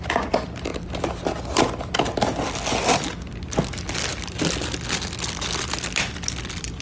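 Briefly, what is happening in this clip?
Mystery-mini blind-box packaging being torn open and crinkled by hand.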